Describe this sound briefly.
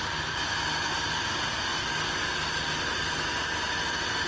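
Steady machine noise: an even hiss with a few steady whining tones running through it.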